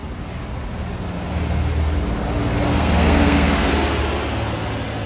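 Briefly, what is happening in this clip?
A motor vehicle driving past on the street.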